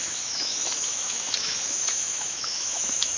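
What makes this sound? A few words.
insects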